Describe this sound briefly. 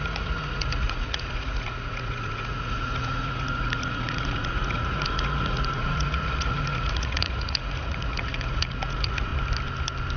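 Motorcycle engine idling quietly.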